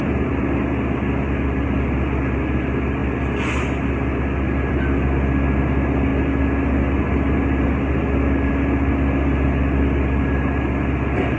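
Steady machine hum with a thin high whine running over it, and a faint tap about three and a half seconds in and again near the end.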